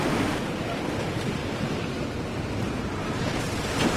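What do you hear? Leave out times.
Outboard-powered boats running past at speed, starting with twin Yamaha outboards: a steady engine drone over the rush of hull spray and waves.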